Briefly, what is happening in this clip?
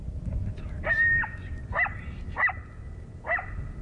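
Coyote yips and barks.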